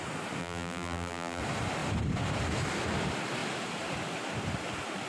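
Sea surf washing and breaking against the foot of a rock cliff, with wind on the microphone; a louder low rush comes about two seconds in.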